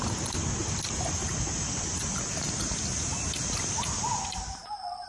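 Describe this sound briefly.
Tropical forest ambience.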